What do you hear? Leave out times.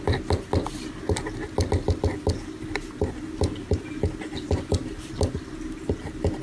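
Metal mechanical pencil writing on a sheet of paper, the lead tip making clusters of sharp taps and short scratches as the letters are formed. A steady low hum sits underneath.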